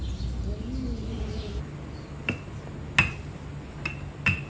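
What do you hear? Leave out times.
Kitchen utensils tapping on the worktop during food preparation.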